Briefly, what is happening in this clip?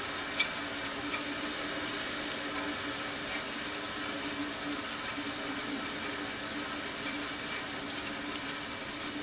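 Hampton Bay BHDH2500AS1 dehumidifier running steadily: its fan and reciprocating compressor make a low hum over an even hiss, with a thin high whine throughout.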